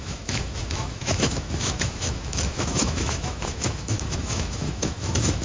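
A homemade foam donut squishy coated in acrylic paint being squeezed close to the microphone: faint crackling with scattered small clicks, one sharper click a little past three and a half seconds in. The paint coat is hard and split on top.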